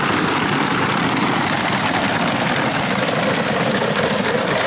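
Battery-powered toy ATV rolling over a gravel path: its hard plastic wheels make a dense, steady crunching and crackling, with a faint hum from its electric drive motor underneath.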